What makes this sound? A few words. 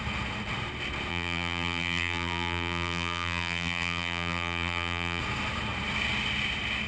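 motorcycle engine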